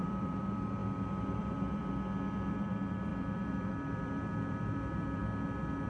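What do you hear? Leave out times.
Cabin noise of a Bombardier CRJ200 during the climb after takeoff: its rear-mounted General Electric CF34 turbofans give a steady rumble with a constant whine.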